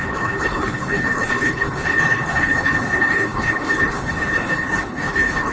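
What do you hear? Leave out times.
The machinery of the brick tower windmill De Jager running inside the mill: a steady rumble with a rapid, irregular clatter, like the wooden gearing and shafts of a turning mill, and a steady high whine over it.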